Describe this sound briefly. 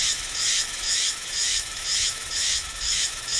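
Silver-bellied cicada (Meimuna sp.) singing a duck-like, quacking call.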